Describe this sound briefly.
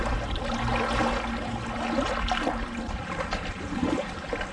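Lake water lapping and trickling.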